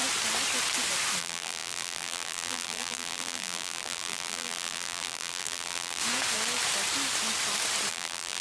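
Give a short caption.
Steady rain ambience with a faint voice speaking quietly beneath it: the buried spoken affirmations of a subliminal track. A couple of brief clicks stand out from the hiss.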